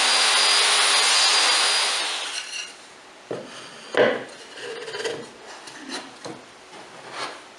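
Table saw running steadily as its blade cuts a pine board, the sound fading out about two seconds in. Then a wooden lid is set onto a pine box with two sharp knocks, the second the loudest, and is rubbed and pressed into place with soft wood-on-wood scraping.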